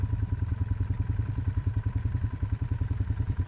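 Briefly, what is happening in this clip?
ATV engine running at a steady pace with a rapid, even low rumble, heard close up from the machine being ridden.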